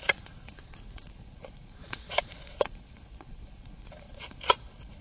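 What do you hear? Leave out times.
Wood campfire crackling, with many sharp pops and snaps.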